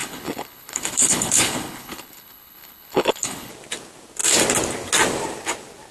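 Close-miked eating sounds: chewing with quick, crackly crunches in two bouts, one about a second in and a longer one from about halfway to the end.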